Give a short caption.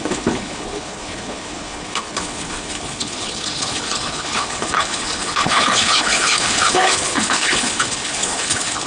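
Food sizzling on a flat steel teppanyaki griddle as eggs and vegetables fry, with a metal spatula scraping and clicking against the plate.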